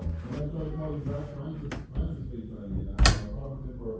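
Muffled talk in the background, with a light click about two seconds in and a sharper, louder knock a little after three seconds as a child's hand meets the bedroom door.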